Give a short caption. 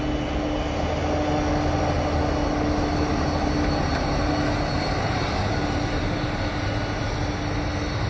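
Krone Big X 650 self-propelled forage harvester chopping maize, with a tractor and trailer running alongside it.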